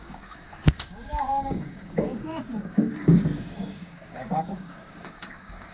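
Indistinct voices in short snatches, with a sharp click about half a second in and fainter clicks later.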